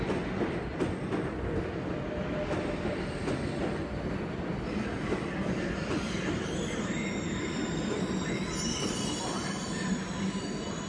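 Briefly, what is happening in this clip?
R142A subway train pulling into the station: a loud, steady rumble of steel wheels on rail with light clicking from the rail joints.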